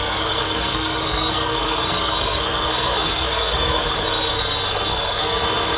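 Cordless power cutting tool running at a steady speed with a high whine, held against old boat timber before it bites in.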